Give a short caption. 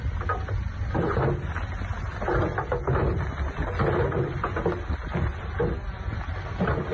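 Heavy diesel construction machinery running with a steady low engine drone, over irregular clattering and rumbling of stone and dirt being pushed or dumped.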